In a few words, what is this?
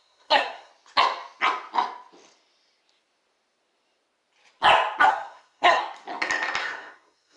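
dog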